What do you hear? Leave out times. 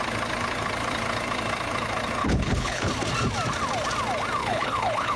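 Truck engine sound running steadily, loud and continuous.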